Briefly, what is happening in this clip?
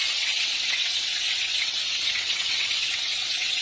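Whole porgy fish deep-frying in hot oil in a skillet: a steady, unbroken sizzle.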